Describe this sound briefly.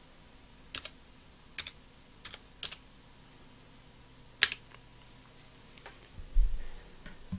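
Computer keyboard typing: a quick run of key clicks as a web address is entered, ending in one sharper keystroke.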